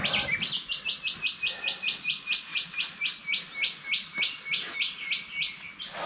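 A bird calling a fast, even run of about twenty identical sharp high notes, roughly four a second, stopping near the end.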